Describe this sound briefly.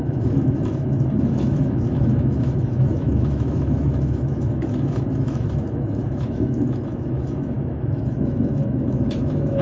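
Tatra T3 tram running along the track, heard from the driver's cab.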